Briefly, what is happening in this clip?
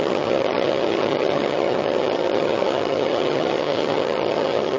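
Lupato Varia bushhammering head on wet marble: the head spins and its hammer tools pound the stone for fine bushhammering.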